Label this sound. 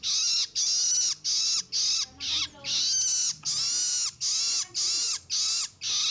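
shrike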